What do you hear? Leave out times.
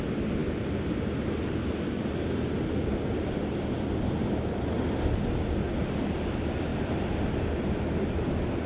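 Tractor engine working steadily under load while its big tyres churn through standing water and mud, with continuous sloshing and splashing.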